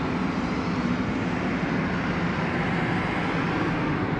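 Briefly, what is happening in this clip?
Super heavy-duty lathe running as it turns a large steel roll: a steady mechanical noise with a faint hum.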